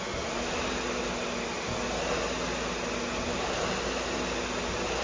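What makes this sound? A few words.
ski erg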